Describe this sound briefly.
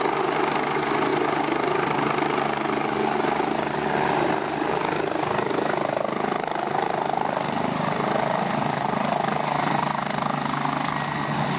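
BK117 twin-turbine helicopter's turbines and rotors running steadily and loudly as it settles onto the ground and keeps turning on the ground.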